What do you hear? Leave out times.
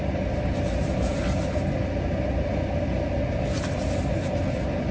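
Steady low hum and hiss of room noise with a faint steady tone, and a few faint rustles from a cardboard product box being handled.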